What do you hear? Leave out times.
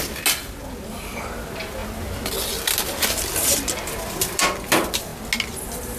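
A handmade bow loosed with a sharp snap of the string.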